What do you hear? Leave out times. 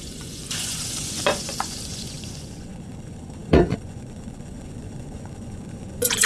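Kitchen foley.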